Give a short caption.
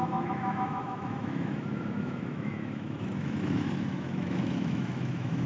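Street traffic with motorcycle and auto-rickshaw engines passing.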